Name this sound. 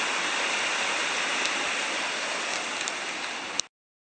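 stream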